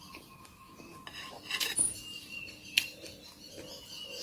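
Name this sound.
spoon and bowl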